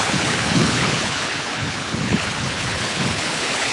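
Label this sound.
wind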